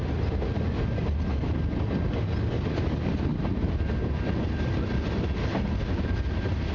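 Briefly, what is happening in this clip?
Freight cars of a long mixed freight train (covered hoppers, a boxcar and tank cars) rolling past at close range: a steady heavy rumble of steel wheels on rail with irregular clicks and clanks.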